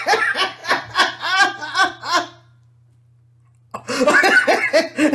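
A man laughing in quick repeated bursts. He breaks off for about a second just after the middle, then laughs again.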